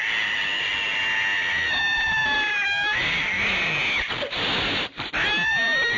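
An angry orange tabby cat yowling: a long, drawn-out defensive yowl that breaks into a hiss, then, after a short pause, a second long yowl. The cat has its ears flattened and teeth bared, a sign of fear or aggression.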